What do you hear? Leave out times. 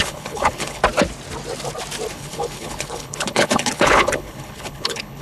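Crackling and rustling of plastic cling film as a film-wrapped pork roast is handled and lifted out of a stainless-steel tray, with a few sharp knocks.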